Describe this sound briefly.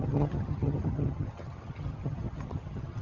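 Wind buffeting the microphone in uneven gusts, over the sea washing against the shore.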